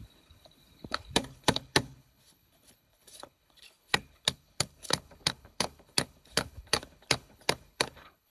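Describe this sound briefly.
Tool chopping at wood or bamboo.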